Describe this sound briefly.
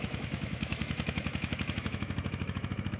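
Single-cylinder diesel engine of a two-wheeled power tiller running steadily under load as it churns through wet paddy mud, a rapid even chugging.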